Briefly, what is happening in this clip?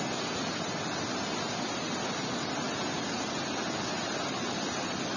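Water rushing through a weir's sluice gate and churning into whitewater below the concrete pier: a loud, steady roar of turbulent flow.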